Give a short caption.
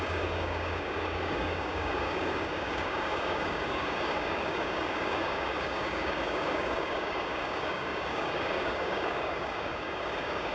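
VIA Rail passenger train led by F40PH diesel-electric locomotives passing on a steel bridge.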